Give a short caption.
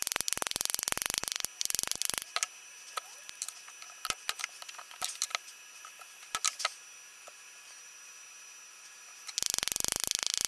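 Hand tools working on a cured carbon fibre and resin moulding: scattered clicks and taps.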